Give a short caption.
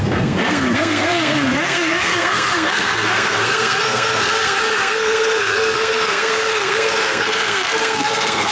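Several sport motorcycles being revved while standing still, with quick overlapping blips of the throttle.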